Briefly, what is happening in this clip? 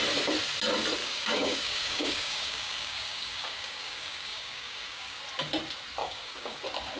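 Chopped onion and curry leaves sizzling in hot oil in a non-stick kadai, with a spatula scraping and knocking against the pan as they are stirred. The sizzle is loudest as the onion goes in and eases off gradually as it sautés.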